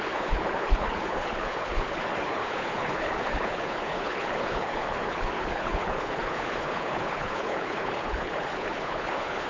Zollstraße, Neuenburg am Rhein, Deutschland - Rheinplätchern
Plätchern des Rheins kurz vor der Grenze zu Frankreich
Neuenburg am Rhein, Germany, 6 May, 14:43